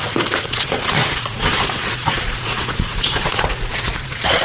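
Plastic bubble wrap being torn open and pulled off by hand, crinkling with irregular sharp crackles.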